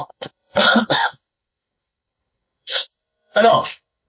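A person coughing twice in quick succession about a second in, two short, loud coughs.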